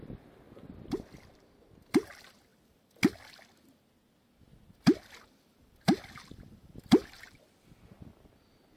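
Wooden catfish clonk (kvok) struck into the water six times, each stroke a deep hollow plop, with a longer pause after the third. Clonking like this is done to call wels catfish up to the bait.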